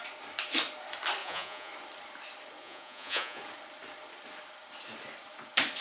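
A playing card being torn into small pieces by hand: a few short, faint rips spread over several seconds.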